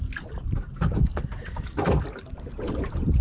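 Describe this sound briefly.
Wind and water noise on a small fishing boat at sea, a steady low rumble with irregular knocks and clatters.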